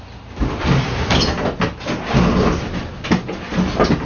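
Irregular knocks, clatter and rustling as a Honda push mower is pulled forward by hand over a rubber floor mat; the engine is not running yet.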